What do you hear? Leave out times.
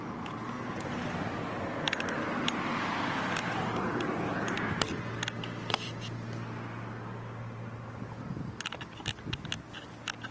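A car passes by.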